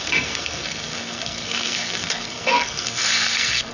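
Bacon cubes sizzling in a hot cast iron skillet as their fat renders, stirred with metal tongs that clink against the pan twice. A louder burst of sizzling comes near the end.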